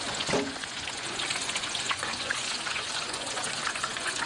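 Food frying in hot oil at a street-food stall, with a steady sizzle full of small crackles. A short knock sounds about half a second in.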